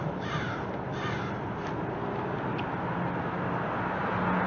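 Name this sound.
bird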